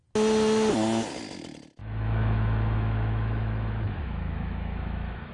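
Stihl chainsaw at full throttle cutting into chainsaw chaps; its pitch drops about a second in as the protective pad fibres bind the chain and jam the bar and sprocket. The cut is then heard again slowed down, as a deeper, duller drone that steps down and fades as the chain stops.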